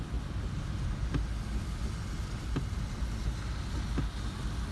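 Inside a car driving through heavy rain: a steady low engine and road rumble with the hiss of rain, and the windshield wiper giving a short knock at each sweep, about every second and a half.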